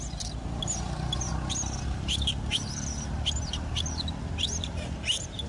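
Baby long-tailed macaque giving short, high-pitched squeals over and over, about two a second, many dropping in pitch, over a steady low rumble.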